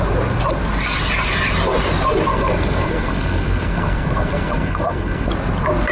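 Thick sauce bubbling in a stainless steel frying pan while a wooden spatula stirs and scrapes through it, with many small wet pops. A sharp tap with a short ring sounds near the end.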